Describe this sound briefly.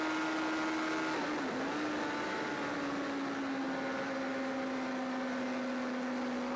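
Classic racing motorcycle engine running at high revs under way, heard from on the bike with wind rush.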